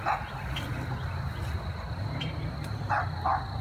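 A dog barking: one short bark just after the start, then two quick barks close together near the end.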